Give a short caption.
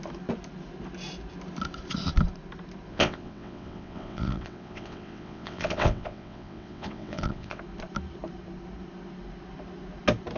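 Scattered light clicks, taps and a few sharper knocks of the Redcat 64 Gold Digger RC lowrider being handled, turned over and set down on a workbench, over a steady low hum.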